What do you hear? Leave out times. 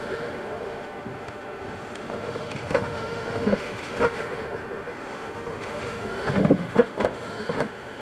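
Radio-controlled monster trucks racing down a dirt track over ramps, heard from a distance over steady outdoor noise.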